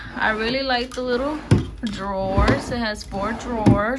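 A young child babbling and vocalizing without clear words, broken by three sharp knocks, about halfway through and near the end, from the white desk drawers being pushed and pulled.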